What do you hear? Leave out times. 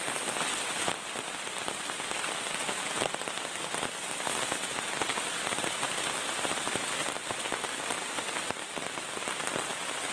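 Heavy tropical rain pouring steadily, drumming on a plastic tarp overhead and on the surrounding leaves.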